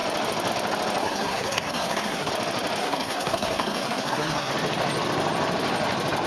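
Small gasoline engine of a bamboo train (norry) running steadily as the platform rolls along the rails. There is a single sharp click about two seconds in.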